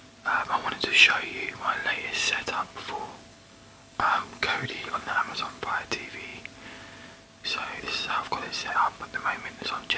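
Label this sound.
whispering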